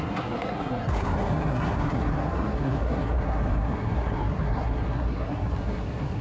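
Murmur of people's voices in a large shopping arcade, cut off about a second in by steady city street traffic noise with a heavy low rumble.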